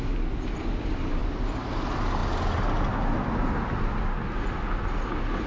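Steady rumble and road noise of a moving vehicle, swelling a little in the middle.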